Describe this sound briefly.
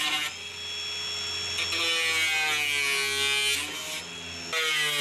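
Small handheld power tool cutting relief slits into a fiberglass bumper in several passes; its motor whine sags in pitch as the blade bites and recovers between cuts.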